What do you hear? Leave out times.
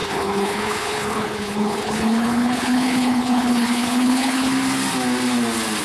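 Honda Civic rally car's four-cylinder engine driven hard at high revs.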